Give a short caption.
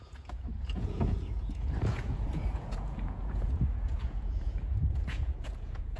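Footsteps on a concrete driveway with the rustle and light knocks of a handheld phone being carried.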